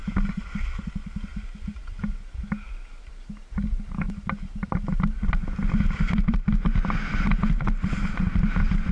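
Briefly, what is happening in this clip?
Skis scraping and chattering over hard, tracked-up snow, with many sharp clicks from the edges, under a heavy low rumble of wind on the camera's microphone.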